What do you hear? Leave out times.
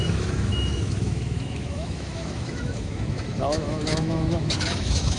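Steady low engine drone and road noise of a moving road vehicle, heard from on board.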